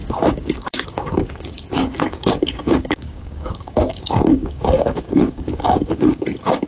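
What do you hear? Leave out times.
Close-up chewing and crunching of wet lumps of white chalk.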